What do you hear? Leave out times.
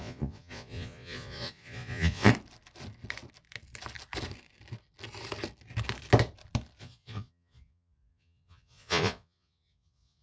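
Adhesive tape being pulled off its roll in irregular ripping bursts, mixed with knocks and rustling from parts being handled on a workbench.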